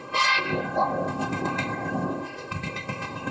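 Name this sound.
car horn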